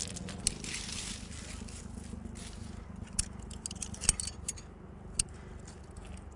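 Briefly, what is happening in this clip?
Climbing rack of cams and carabiners clinking on the harness, with clothing and body scraping against granite as the climber moves up a crack.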